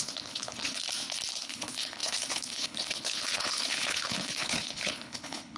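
A trading card pack's wrapper crinkling and crackling as hands tear it open. The dense run of crackles fades out about four and a half seconds in.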